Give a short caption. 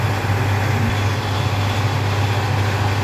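Chicken pieces sizzling and steaming in a lidded pan as they give up their own water, an even hiss over a steady low hum.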